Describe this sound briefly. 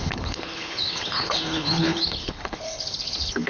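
Hand work on timber.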